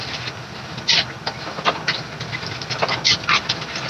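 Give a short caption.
Metal spatula scraping and tapping against a metal wok while stirring a bubbling sauce: irregular sharp clicks and scrapes.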